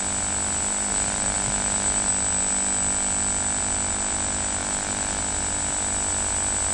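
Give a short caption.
Steady electrical hiss and hum from the recording line, with a constant high-pitched whine over it; nothing else happens.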